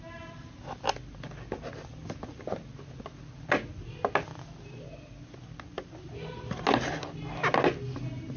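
Cardboard toy box handled and turned in the hands: fingers rubbing and tapping on the box, with scattered sharp taps, the loudest two near the end.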